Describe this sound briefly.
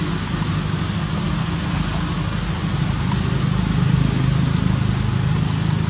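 Steady low rumble, like a motor vehicle running, under a broad even hiss, with a few faint short clicks.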